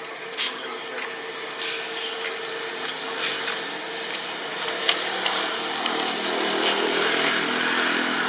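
Steady outdoor background hum with a few faint sharp clicks; over the last few seconds a low motor drone, like a distant engine, comes up and grows a little louder.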